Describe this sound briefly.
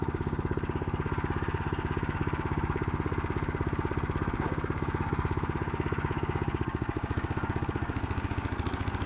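Motor Sich motorcycle engine running steadily at low revs.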